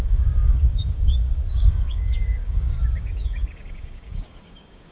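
Wind rumbling on the microphone, dying away a little under four seconds in. Over it, birds chirp, with a quick run of repeated notes near the middle.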